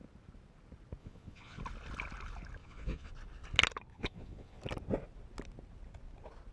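Water sloshing and splashing as the camera is dipped below the surface, then a sharp knock about four seconds in and a few fainter knocks and clicks heard underwater.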